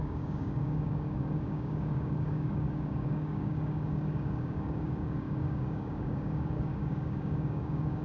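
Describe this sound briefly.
Car driving through a road tunnel, heard from inside the cabin.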